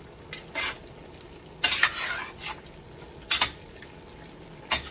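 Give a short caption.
A spatula stirring and tossing vegetables in a stainless steel pan.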